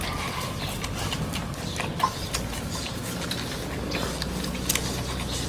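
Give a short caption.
Puppies suckling at their mother's teats: faint, irregular wet clicks scattered through a low background hush.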